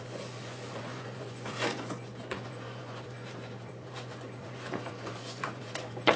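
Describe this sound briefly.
Cardboard retail box being handled: flaps opened and cardboard rustling and scraping.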